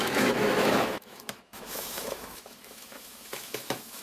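Plastic shrink-wrap being slit with a knife and peeled off a cardboard box, crinkling and tearing. It is loudest in about the first second, then goes on as softer crinkles with a few small clicks.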